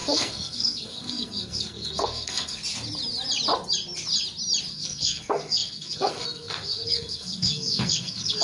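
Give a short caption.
A brood of young chicks peeping constantly in a dense, high-pitched chorus, with the mother hen giving short clucks here and there as the chicks crowd under her.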